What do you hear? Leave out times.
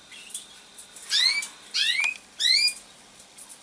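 Pigeon squab peeping.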